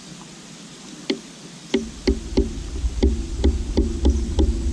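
Riflescope turret being turned by hand: a run of about a dozen short clicks, roughly three a second, with a low rumble of the rifle being handled from about two seconds in. The clicks are a windage adjustment moving the point of impact to the left while sighting in.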